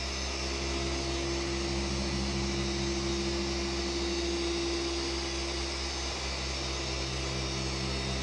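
Electric car polisher with an orange foam pad running at a steady speed, buffing polish into a vinyl wrap on a car hood. It makes a constant whine over a low hum.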